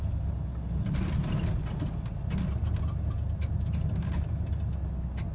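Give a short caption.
Steady low engine and road rumble heard from inside a moving car.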